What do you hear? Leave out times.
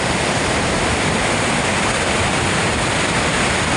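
Sea surf breaking and washing up a sandy beach.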